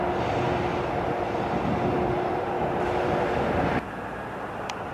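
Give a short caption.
Freight train of tank wagons rolling past: a steady rumble with a held tone.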